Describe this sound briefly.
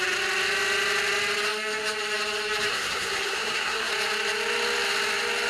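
ZMR250 FPV racing quadcopter's brushless motors and propellers whining in flight, heard close up from the onboard camera. The pitch rises and falls continuously as the throttle changes.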